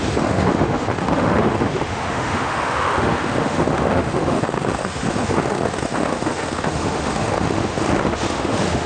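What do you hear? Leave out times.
A double-stack intermodal container train passing close by: a steady rumble of steel wheels on the rail, dotted with rapid clacks and knocks from the well cars. Wind buffets the microphone.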